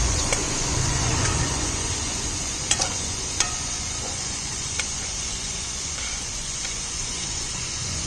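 Pieces of steak sizzling in a wok over a charcoal brazier, a steady high hiss. Metal tongs click against the pan several times, mostly in the first half.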